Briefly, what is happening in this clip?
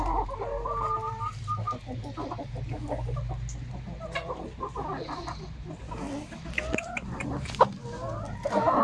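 Domestic chickens clucking.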